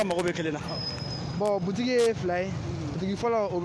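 A man talking, with the hum of street traffic and passing cars and motorbikes behind his voice.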